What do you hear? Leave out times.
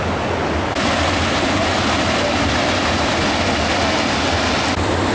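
Steady rushing of water in a rocky mountain river, flowing over boulders and small cascades. The level jumps up or down abruptly a few times.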